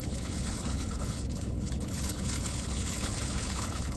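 Steady low hum of a car engine idling, heard from inside the cabin.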